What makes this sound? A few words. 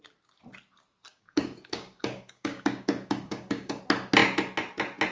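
chopsticks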